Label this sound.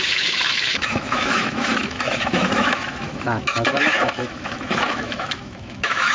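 frying food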